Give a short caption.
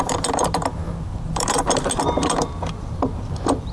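Irregular clicks, clinks and knocks of hard parts as spacers and the trimmer head are slid and fitted onto the drive shaft of a walk-behind string trimmer, with the engine off.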